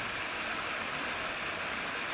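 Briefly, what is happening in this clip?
Running water rippling and rushing steadily, like a stream, an even continuous sound with occasional faint low rumbles.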